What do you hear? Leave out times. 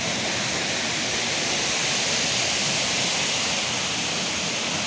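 Fast-flowing muddy stream rushing over rocks and a log.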